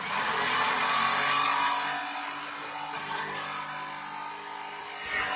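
A power tool cutting wood: a steady motor tone under a loud, dense rasping hiss, which swells again about four and a half seconds in and cuts off abruptly near the end.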